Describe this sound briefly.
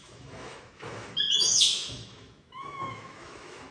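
Baby monkey calling.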